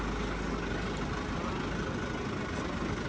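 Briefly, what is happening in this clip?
Tractor's diesel engine running steadily while the tractor drives along.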